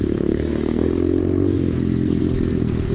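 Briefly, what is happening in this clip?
Kawasaki KLX pit bike's small single-cylinder four-stroke engine under way, revving up and down as the rider works the throttle through the turns, its pitch rising and falling again and again.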